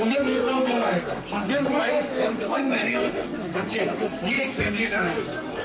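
A man speaking Hindi through a handheld microphone, with other voices chattering in the background.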